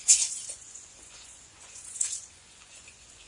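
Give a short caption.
Close-up eating sounds: stir-fried rice noodles slurped in and chewed.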